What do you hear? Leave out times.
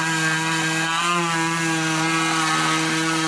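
A Dremel Stylo+ pen-style rotary tool running in several long stretches, rising in pitch as it spins up each time it starts. It hums with a wavering whine while the bit engraves the face of a wooden board.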